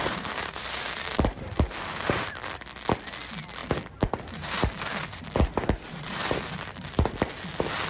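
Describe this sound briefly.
A long string of firecrackers going off: rapid, irregular sharp bangs over a steady crackling haze.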